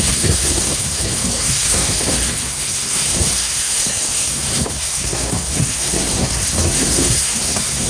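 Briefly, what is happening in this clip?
Soft-wash wand spraying a light coat of siding treatment at low pressure onto house siding.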